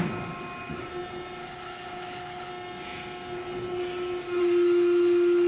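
Hydraulic power unit of a 242-ton CNC press brake running with a steady whine. Just after the start it drops to a quieter hum with a clunk, and another clunk follows about half a second in. About two-thirds of the way through it swells back to the louder whine.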